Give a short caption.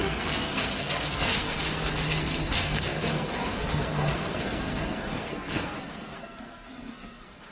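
Metal wire shopping cart rolling over a concrete store floor, its wheels and basket rattling steadily with many small clicks.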